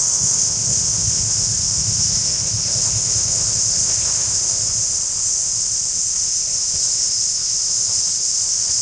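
Steady, high-pitched drone of insects in the forest canopy, unbroken and even throughout, with a low rumble underneath that is strongest in the first half.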